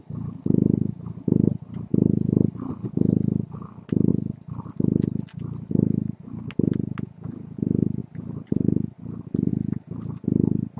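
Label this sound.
cat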